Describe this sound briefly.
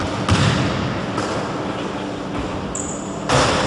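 A basketball bouncing on a hardwood gym floor.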